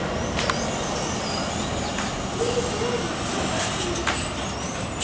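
Outdoor city ambience: a steady wash of distant traffic noise, with a few faint clicks and short high chirps.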